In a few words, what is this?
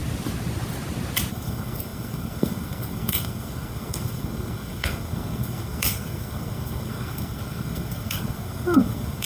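craft tool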